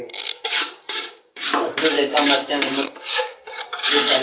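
A spoon scraping round a metal pot while stirring moist cooked vegetables (cabbage, potato and peas), in repeated rasping strokes about two to three a second.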